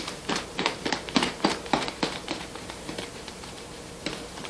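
Heavy whipping cream and cherry Jell-O sloshing and knocking inside a lidded plastic container shaken hard by hand, about three or four strokes a second. The shaking pauses for about a second and a half after the middle and picks up again near the end. The cream is still thin enough to be heard sloshing, not yet whipped thick.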